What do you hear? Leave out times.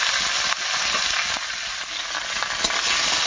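Parboiled green jackfruit and potato pieces hitting hot mustard oil in a kadai and sizzling loudly, with a metal spatula clicking and scraping as it stirs them.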